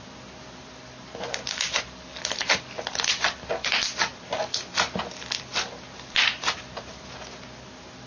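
Hands squeezing and kneading slime, giving an irregular run of sharp wet clicks and pops. It starts about one and a half seconds in and dies away about a second and a half before the end.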